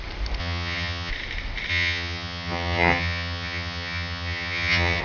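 Footsteps and rustling through forest undergrowth and leaf litter, with two louder brushing swishes, about three seconds in and near the end, over a low rumble of wind and handling on the microphone.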